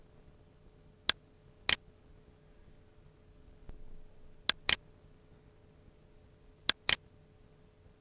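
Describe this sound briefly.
Computer mouse clicking.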